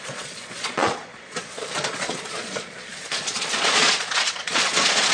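A package being opened by hand: a sharp snap about a second in, then rustling and crinkling of packaging that grows denser and louder in the second half.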